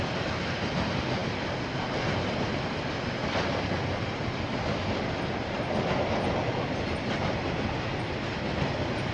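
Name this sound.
freight train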